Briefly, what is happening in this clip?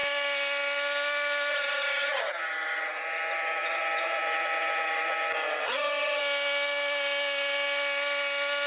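Woodland Mills HM126 portable band sawmill running through a cedar log: the saw head's small gas engine and band blade make a loud, steady whine.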